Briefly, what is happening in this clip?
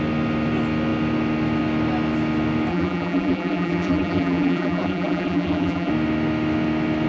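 Inside the cabin of a Boeing 737-800 climbing after takeoff: the steady drone of its CFM56 jet engines, with several steady hum tones over a constant rush of air.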